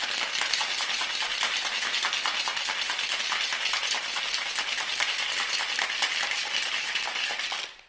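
Ice rattling hard in a Boston shaker (metal tin with a glass) as a cream cocktail is shaken vigorously. The shaking stops near the end, and a single sharp knock follows as the shaker is struck to break its seal and pulled apart.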